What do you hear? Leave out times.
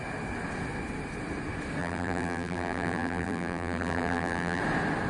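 Metro train noise in an underground station: a steady rumble with a high whine.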